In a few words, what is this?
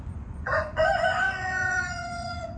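rooster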